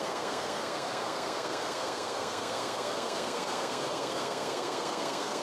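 Ocean surf washing up the beach: a steady rushing noise, a little louder in the last seconds.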